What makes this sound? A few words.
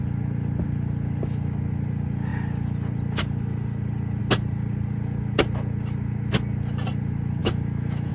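shovel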